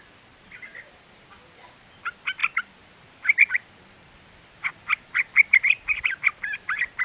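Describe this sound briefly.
Young yellow-vented bulbul (trucukan) singing.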